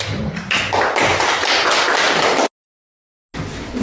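A small audience applauding, with many quick overlapping claps, cut off abruptly about two and a half seconds in. Then a moment of dead silence and faint room sound.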